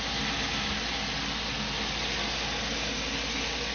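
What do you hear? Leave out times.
A BE 20-inch Whirl-A-Way flat surface cleaner hissing steadily as its spinning jets blast wet block paving, under the steady running of the pressure washer.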